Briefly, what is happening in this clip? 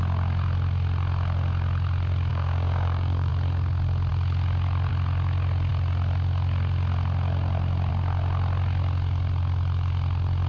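Thorp T18 light aircraft's piston engine and propeller running at a steady, unchanging speed, a deep even drone.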